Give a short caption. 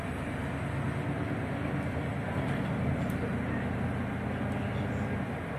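Interior running noise of a Solaris Urbino 12 city bus under way: a steady low hum from the engine and driveline, mixed with road and tyre noise.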